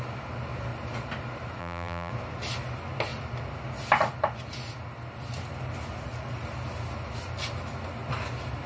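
Steady low hum of a kitchen extractor fan, with a few short clinks and clatters of dishes and kitchenware being handled; the loudest pair comes about four seconds in.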